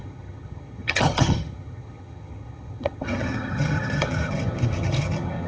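Two sharp clicks about a second in. From about three seconds in, a single-serve coffee maker starts up with a steady hum as it begins a brew cycle.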